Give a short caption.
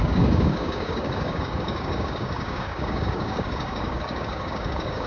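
Scania P380 tow truck's diesel engine running steadily.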